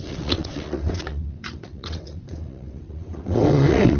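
Light clicks and rustles of things being handled while a bag is packed, with a short murmur of a voice about three and a half seconds in.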